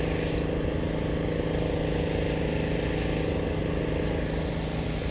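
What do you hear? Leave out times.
A motor runs steadily at a constant pitch, a drone of several held tones over a rough noise floor.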